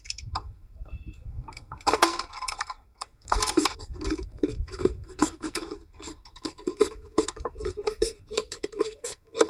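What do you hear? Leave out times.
A snap-off utility knife cutting into the thin wall of a plastic soda bottle, with irregular crackling and scraping as the plastic gives and is handled.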